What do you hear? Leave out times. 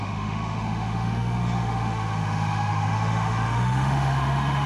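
Compact tractor's diesel engine running under load while pulling a rotary tiller through dry paddy soil.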